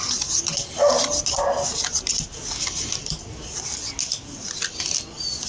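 Paper trading cards being flipped through by hand: irregular crisp clicks and slaps of card stock as each card is slid off the stack. About half a second in there is a brief muffled vocal sound, and near the end there are faint short high chirps.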